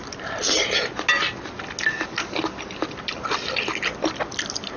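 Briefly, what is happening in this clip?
Close-miked eating of curry with noodles and rice: chewing and wet mouth sounds, with a spoon scraping and clinking against the plate.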